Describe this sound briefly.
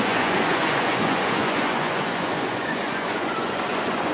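Ocean surf washing steadily.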